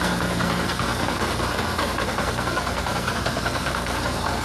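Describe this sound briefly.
Engine of farm machinery running steadily, with a high whine that comes and goes.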